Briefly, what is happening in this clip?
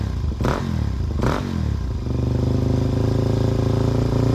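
Motorcycle engine running hard through the gears.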